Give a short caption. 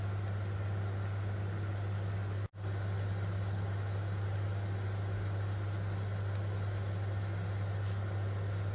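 Seed oil sizzling as cauliflower zeppole deep-fry in a pan, over a steady low hum, with a few light clinks from a metal skimmer.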